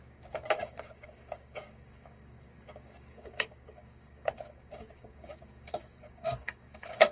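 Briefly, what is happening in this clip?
Small hard objects being handled and set down: irregular light clicks, taps and clatters in small clusters, with a few sharper knocks among them.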